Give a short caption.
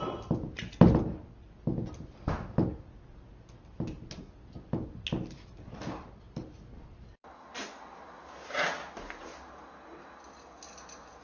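Irregular knocks and thuds as a cat jumps up and scrambles into a tall ceramic floor vase, the pottery knocking under its weight.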